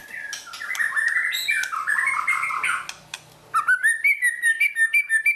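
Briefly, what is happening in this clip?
White-rumped shama singing in varied, loud phrases of whistles and chatters.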